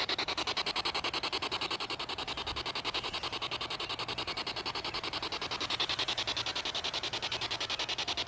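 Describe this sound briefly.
SB7 spirit box in reverse sweep, scanning through radio stations, played through a Goal Zero portable speaker: a steady, loud hiss of static chopped into rapid, even pulses.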